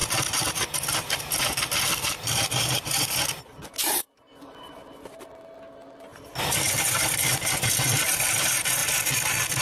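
A captured hollowing bar cutting inside a spinning hollow form on a wood lathe, a dense, scratchy scraping of the cutter on the end grain. About three and a half seconds in it stops after a short burst, goes nearly quiet for a few seconds, and resumes about six and a half seconds in.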